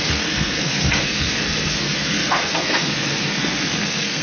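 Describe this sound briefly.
A steady, even hiss with a few faint, short clicks scattered through it.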